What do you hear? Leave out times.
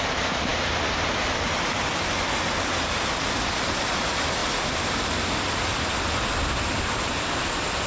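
Fountain jets of the Grand Cascade splashing, a steady rushing of falling water.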